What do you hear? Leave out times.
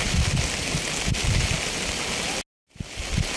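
Rain falling with a steady hiss, with irregular low thuds of drops hitting a nearby surface.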